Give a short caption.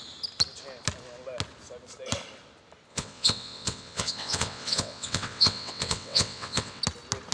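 Basketballs dribbled hard on a hardwood court.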